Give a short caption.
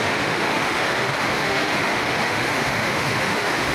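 Goods train rolling past close along a station platform: a loud, steady din of wagons on the rails, its overloaded wagons scraping through the platform shed roof.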